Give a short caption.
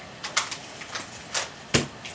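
Small sharp clicks and taps coming irregularly in loose clusters, from hands pushing bent-wire pieces into the balsa wood base of a model trebuchet and handling small parts on the tabletop.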